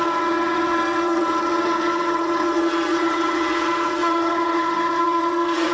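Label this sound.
CNC router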